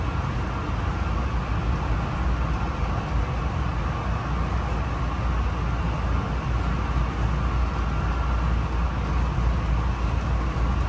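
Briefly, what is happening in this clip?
Running noise of a Honolulu Skyline metro car in motion, heard inside the car: a steady low rumble of steel wheels on rail with a faint, wavering high whine running through it.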